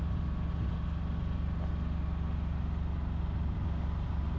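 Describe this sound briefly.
An engine running at a steady speed.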